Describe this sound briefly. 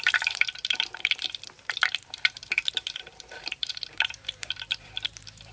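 Small birds deep-frying in hot oil in a clay pot.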